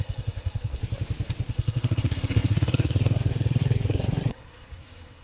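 Motorcycle engine ticking over with a fast, even putter, growing louder, then cut off suddenly about four and a half seconds in, leaving a light hiss of rain.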